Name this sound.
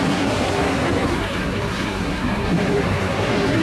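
wind and water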